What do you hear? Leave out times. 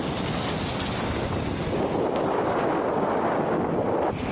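Wind buffeting the microphone of a camera riding on a moving bicycle, a steady loud rushing noise.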